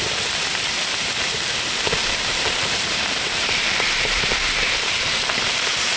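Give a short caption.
Pork belly slices sizzling on a hot griddle over a wood fire.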